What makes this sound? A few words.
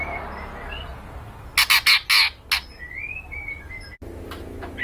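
shama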